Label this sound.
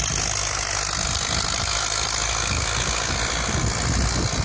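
tractor engine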